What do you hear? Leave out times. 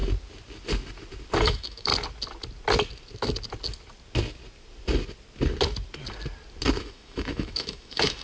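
Hatchet chopping into a dead spruce or pine pole.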